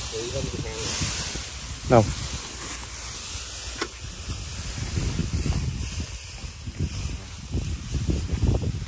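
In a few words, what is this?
rustling vegetation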